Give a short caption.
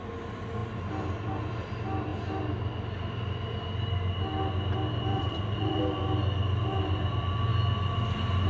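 Air horn of an approaching CSX freight train's lead GE diesel locomotive sounding a multi-tone chord.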